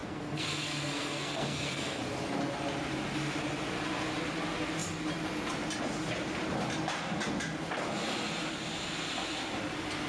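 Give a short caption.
Fish processing line running.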